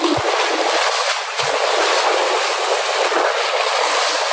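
Steady hiss of water rushing and splashing along the hull of a moving boat as it cuts through choppy sea; it cuts off suddenly near the end.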